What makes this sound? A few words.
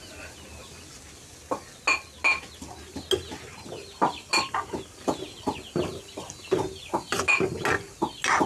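boiling curry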